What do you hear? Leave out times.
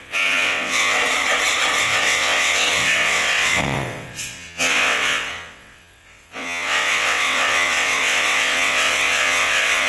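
Wire whisk beating pancake batter in a rice-cooker pot: a fast, steady run of scraping and light clicking of the whisk against the pot.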